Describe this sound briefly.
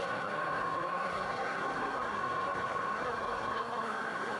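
Lodge & Shipley metal lathe running under power, turning down a hex-stock shaft, with a steady high whine made of several tones.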